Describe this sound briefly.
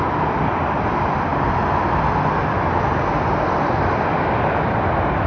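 Jet engines of a Boeing 767-300 at take-off thrust as it climbs away after lift-off: a steady, even rushing noise with no rise or fall.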